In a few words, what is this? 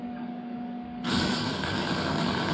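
hammer and welder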